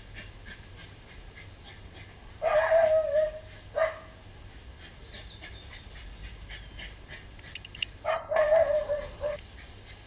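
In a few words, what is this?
dog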